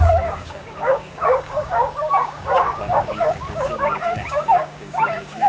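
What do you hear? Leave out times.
Pack of hunting dogs giving tongue on a chase of wild boar.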